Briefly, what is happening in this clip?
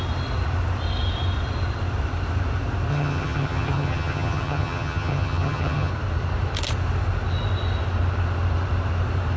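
Low, steady rumble of the D10H (DFH21) diesel-hydraulic locomotive's engine as it creeps toward the station.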